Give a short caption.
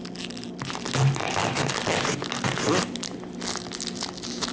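Clear plastic wrapper on a salami stick crinkling and tearing as a knife cuts it open.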